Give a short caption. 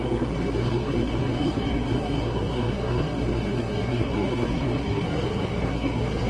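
A steady mechanical drone: a low rumble with a faint high-pitched whine over it, unchanging.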